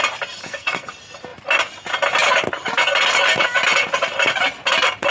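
Irregular metallic clinking and clattering: many quick knocks and clinks of metal fittings and tools being worked on a borewell pipe. It starts suddenly and grows denser from about one and a half seconds in.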